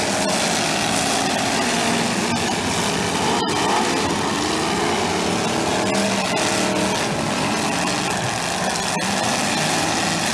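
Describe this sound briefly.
Several demolition derby cars' engines running and revving at once, their pitch rising and falling again and again.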